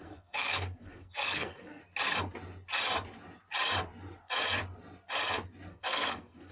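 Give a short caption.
Cranked bowl-turning hook cutting the inside face of a small cherrywood bowl on a pole lathe.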